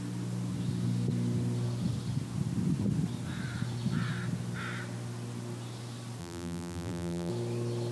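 A bird calls three times in quick succession, about two-thirds of a second apart, over a steady low hum. Just before the calls come a few soft knocks and rustles.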